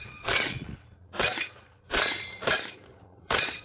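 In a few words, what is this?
pistol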